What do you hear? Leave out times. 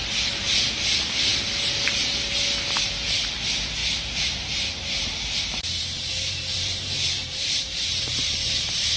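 Walking sounds picked up by a handheld phone.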